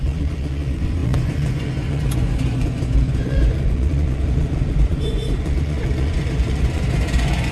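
Several Piaggio Ape three-wheelers with small two-stroke engines driving past one after another, their engines running steadily.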